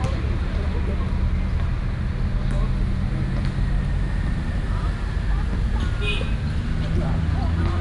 Play basketball, Traffic Sound, Very hot weather